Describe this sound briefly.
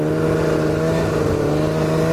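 Ski-Doo MXZ snowmobile's 700 two-stroke twin, fitted with a full Dyno Port exhaust, running at a steady throttle under way.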